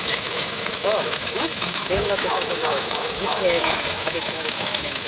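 Pork belly and abalone sizzling on a wire mesh grill over charcoal: a steady hiss with scattered sharp pops.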